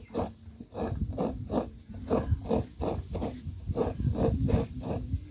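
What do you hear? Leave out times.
Coconut flesh being scraped and grated from the half shell by hand over a metal pot.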